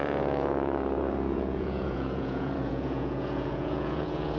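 Boeing Stearman biplane's radial engine and propeller droning overhead during an aerobatic display. The engine's pitch falls over the first second or so, then holds steady.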